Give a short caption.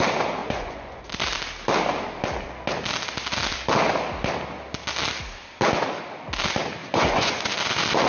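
Dreamcatcher consumer firework compound cake (Verbund) firing.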